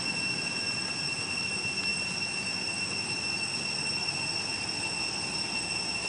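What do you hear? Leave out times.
Steady high-pitched insect drone, typical of cicadas in tropical forest, holding one unchanging whine with overtones above a constant hiss.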